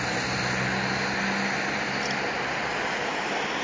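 Steady road traffic noise: the even hiss of tyres on a wet road, with a low engine hum that fades out a little past halfway.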